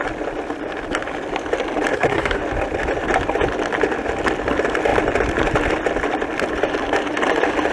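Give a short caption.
Bicycle tyres rolling over a loose gravel track, with a constant fast rattle of small clicks from the stones and the bike shaking over the bumps.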